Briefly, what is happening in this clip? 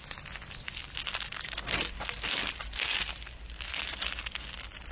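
Wind buffeting the camera's microphone.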